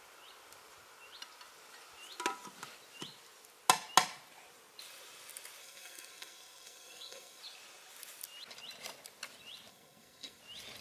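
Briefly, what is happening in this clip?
Clanks and clatter of a metal cooking pot and firewood at a wood-fired clay hearth as the fire is tended with a stick.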